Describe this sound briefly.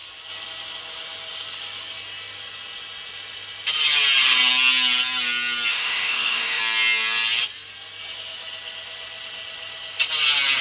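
Cordless angle grinder cutting into the sheet-metal panel of an arcade fruit machine.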